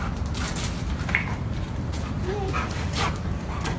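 A dog whining briefly, a short high whine about a third of the way in and a short rising one a little past the middle, both faint, over a steady low rumble with a few soft clicks.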